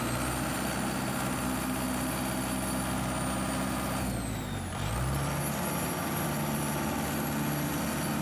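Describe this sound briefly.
The engine of a motorised mud sled loaded with rice sacks, run hard as it strains to pull the bogged sled out of sticky paddy mud.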